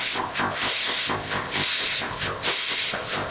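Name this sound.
steam locomotive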